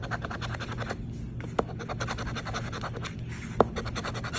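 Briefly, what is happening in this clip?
A coin scraping the latex coating off a scratch-off lottery ticket in runs of rapid short strokes with brief pauses.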